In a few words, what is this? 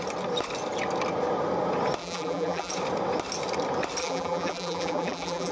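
forging hammer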